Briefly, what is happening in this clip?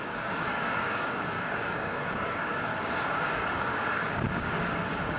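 Distant rocket noise from the H-IIA launch vehicle heard from the ground.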